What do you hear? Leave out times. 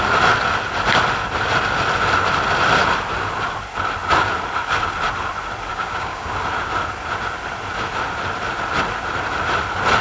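Rough sea surging and breaking against rocks.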